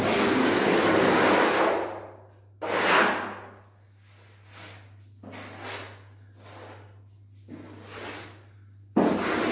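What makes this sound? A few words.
plastering tool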